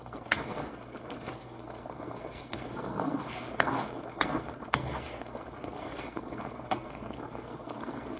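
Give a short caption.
Cassava simmering in coconut milk in a pan, the thickened liquid bubbling steadily, with scattered sharp pops and clicks.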